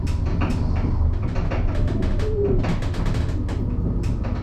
körnerstr., ubahn / subway - elevator ride
Cologne, Germany